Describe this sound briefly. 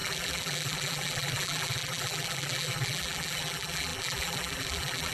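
Cirrus SR22's six-cylinder Continental piston engine and propeller running steadily in flight, an even drone with a strong hiss and no change in pitch.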